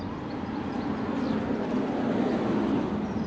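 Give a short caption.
A motor vehicle passing close by on the street.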